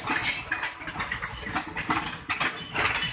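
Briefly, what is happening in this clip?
An express train of passenger coaches running past at speed behind an electric locomotive.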